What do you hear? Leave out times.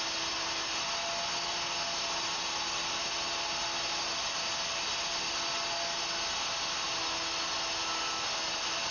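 Handheld stone grinder running steadily on a stone slab, a loud hissing whine with a constant pitch.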